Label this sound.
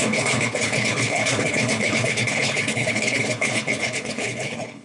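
car engine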